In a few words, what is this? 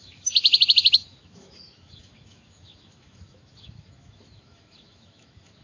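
goldfinch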